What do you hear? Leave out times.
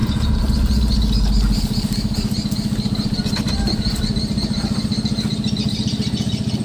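A small engine running steadily at idle.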